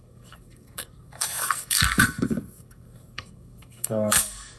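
Slide of a PSA Rock 5.7 pistol (5.7×28mm) being worked by hand: a run of metallic clicks and scrapes, then a sharp snap about two seconds in as the slide goes forward. Near the end, a brief murmur of voice and one more sharp click.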